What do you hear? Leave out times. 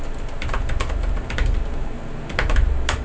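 Typing on a computer keyboard.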